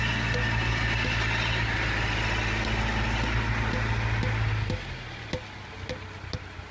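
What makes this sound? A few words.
engine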